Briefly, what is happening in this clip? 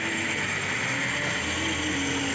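Hino 500 fuel tanker truck driving past in traffic: steady engine and tyre noise with a high, held squeal-like tone over it.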